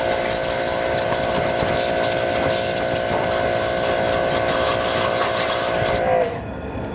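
Pressure washer jet blasting the last bits of meat off a boiled goat skull on concrete: a loud steady hiss of spray with a steady whine under it. The spray cuts off suddenly about six and a half seconds in.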